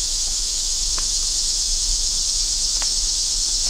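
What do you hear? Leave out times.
Steady, high-pitched chorus of insects such as crickets, unbroken throughout, with a dozen faint clicks and ticks scattered through it.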